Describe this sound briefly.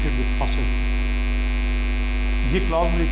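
Loud, steady electrical mains hum with many steady overtones, running under faint speech.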